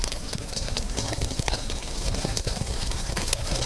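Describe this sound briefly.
Steady rush of wind buffeting the microphone while a mountain bike rolls fast along a dirt trail, with scattered knocks and rattles as the bike goes over the rough ground.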